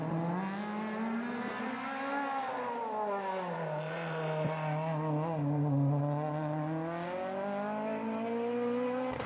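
Renault Clio hillclimb car's engine revving hard as it climbs toward the hairpin. Its pitch drops as it slows for the bend around the middle, then rises again as it accelerates out, with a brief break near the end at a gear change.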